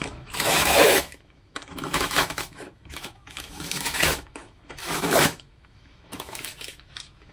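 Peel ply cloth being torn off a cured fiberglass-and-epoxy panel in several ripping pulls, the loudest about half a second in.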